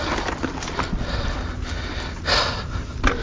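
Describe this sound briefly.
Evil Wreckoning LS mountain bike rolling along a dirt trail: steady tyre and wind noise with scattered knocks and rattles from the bike.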